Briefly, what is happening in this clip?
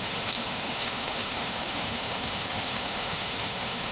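Tapioca and chana dal vada batter deep-frying in hot oil.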